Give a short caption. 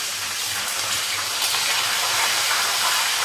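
Raw chicken pieces frying in hot oil in a pan.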